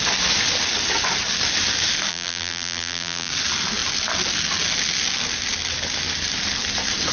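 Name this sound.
fire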